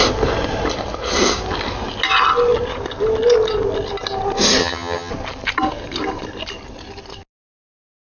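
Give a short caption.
A person eating soupy instant ramen noodles: slurping and chewing, with a metal fork and spoon clinking and scraping against a glass dish.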